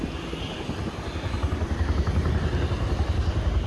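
A low, rapidly pulsing vehicle rumble that grows louder about one and a half seconds in.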